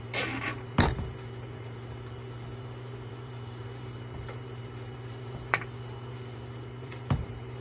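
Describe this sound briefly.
Plastic fan-mounting pins being pushed into and through a radiator core, giving a few scattered clicks and knocks.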